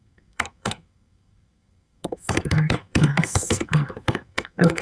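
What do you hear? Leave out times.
Rapid clicks of typing on a computer keyboard, heard over a video-call connection.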